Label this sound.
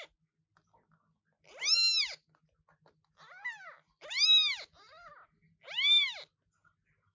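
kitten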